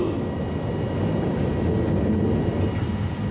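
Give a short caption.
Steady low rumble and rush of wind and sea aboard a tanker in heavy weather, with no distinct events.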